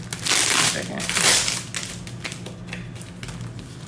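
Clear plastic packaging crinkling in two short bursts, about half a second and one and a half seconds in, as it is handled and pulled off a planner sticker book, followed by quieter rustling.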